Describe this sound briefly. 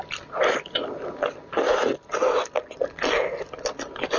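Eating braised pork knuckle: wet biting, chewing and lip-smacking as meat and skin are sucked off the bone, in a dense run of short smacks.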